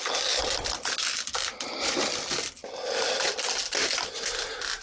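Footsteps crunching and shuffling over rubble and broken building debris, with scattered sharp cracks and clicks; one louder crack about four seconds in.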